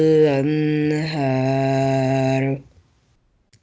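A man reciting the Quran in a chanted, drawn-out tone with a held vowel, breaking off about three seconds in.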